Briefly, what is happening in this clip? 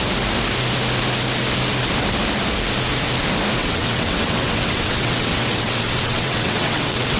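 Jet truck's jet engine running, heard from a camera mounted on the truck as a loud, steady rushing noise that holds the same level throughout.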